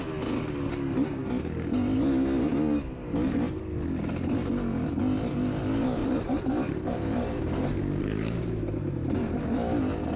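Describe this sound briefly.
Off-road trail motorcycle engine running under way, its revs rising and falling again and again as the throttle is worked, with scattered short knocks and rattles.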